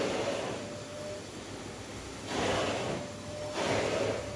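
A person breathing close to the microphone: three airy breaths about a second long each, with a faint steady tone underneath.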